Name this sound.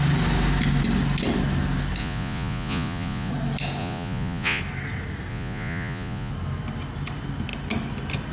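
PCB holder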